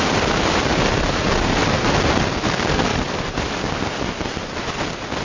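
Strong, gusty wind buffeting the microphone: a loud, uneven rush with a heavy low rumble that surges and eases.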